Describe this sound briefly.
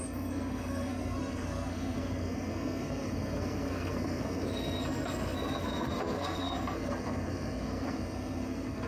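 Volvo EC210 excavator's diesel engine running steadily under working load as it digs and swings rock. Scattered knocks and scrapes of rock against the steel bucket come through at irregular intervals.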